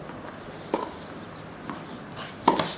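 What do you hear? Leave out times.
Tennis rally on a hard court.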